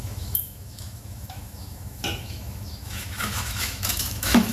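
Steady low rumble of an electric fan's air on the microphone, with a few light clinks of chopsticks and spoons against bowls and one brief louder thump near the end.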